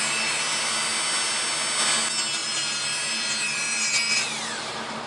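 Small handheld mini rotary tool running at high speed with a sanding disc, a steady high whine with a grinding hiss as it sands a small photo-etched metal part to roughen it for soldering. The motor winds down near the end, its whine falling in pitch.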